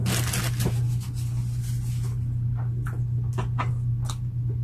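Someone eating bread: a scratchy crackle of crust lasting about a second at the start, then scattered small clicks of chewing. A low steady hum runs underneath.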